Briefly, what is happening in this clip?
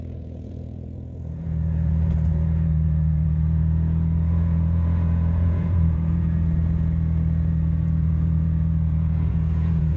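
BigHorn 550 side-by-side UTV engine running at a steady pitch while driving, heard from the cab.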